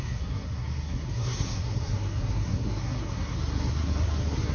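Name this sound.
freight train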